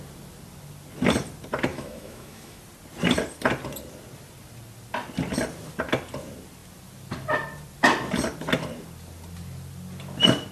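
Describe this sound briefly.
Irregular clunks and knocks, with a few short squeaks, as the brake pedal of a Subaru Forester XT is pushed hard several times to pressurise a newly fitted STI master cylinder and check its lines for leaks. A faint steady low hum runs underneath.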